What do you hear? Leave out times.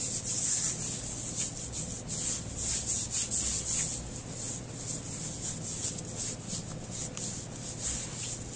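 Hands rubbing moisturising cream into a bare foot: faint, irregular skin-on-skin rubbing and swishing, with a steady low hum underneath.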